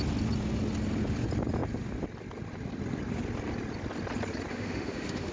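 Engine and road rumble of a moving car heard from inside the cabin, with a steady engine hum. About one and a half seconds in, the hum fades and the rumble drops to a lower, rougher noise.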